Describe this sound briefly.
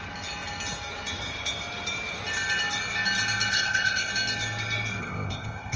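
Fire engine sirens and bells sounding together: several held siren tones over a steady clanging of bells.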